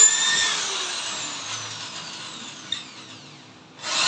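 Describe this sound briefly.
Cordless drill working into a wooden frame, its motor whine rising and falling in pitch. It runs in two long bursts.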